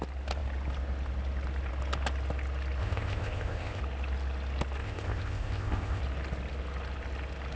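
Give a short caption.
Pumpkin, onion and water simmering in a frying pan.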